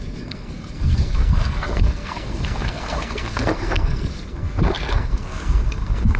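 Wind rumbling on the microphone, with scattered light clicks and rustling as a fishing reel is cranked to bring in a small fish, and a few sharper clicks about four and a half seconds in.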